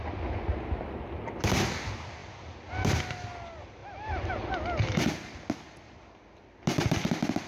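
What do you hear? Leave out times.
Fireworks display: a few separate loud shell bursts.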